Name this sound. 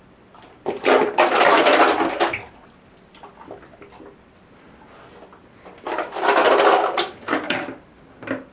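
bathwater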